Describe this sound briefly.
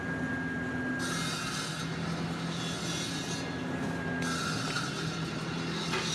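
Corn kernel cutting machine running.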